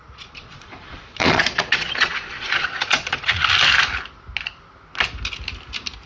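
Hard plastic clicking and clattering of a Tut Tut Baby Flitzer toy car against the plastic track of its parking garage toy: a dense run of clicks for about three seconds, then a sharp knock and a few scattered clicks.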